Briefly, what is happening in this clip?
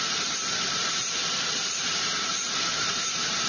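Large vertical band saw ripping a log lengthwise: a loud, steady hiss of the blade cutting through the wood, with a faint high tone held under it.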